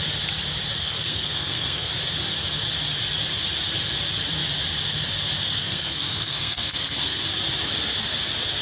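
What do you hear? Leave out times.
Steady chorus of forest insects.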